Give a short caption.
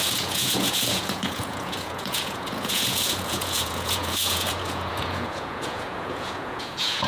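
A long knife carving a whole spit-roasted lamb: crisp roasted skin crackling and tearing, and the blade scraping and clicking against bone and the foil-covered board, with a few sharp knocks now and then.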